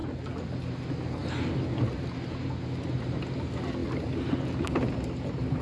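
A boat engine running steadily out on the water, with a wash of wind and water around it; one sharp click about four and a half seconds in.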